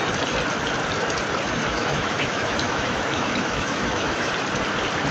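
Steady rain falling on wet ground and puddles: a continuous even hiss with tiny drop ticks scattered through it.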